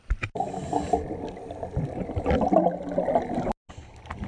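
Water splashing as the microphone goes under the sea surface, then muffled underwater bubbling and gurgling around scuba divers. The sound cuts out abruptly for a moment near the end.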